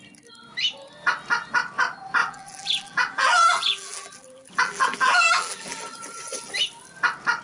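Chickens clucking: a string of short calls, with a brief lull about halfway through.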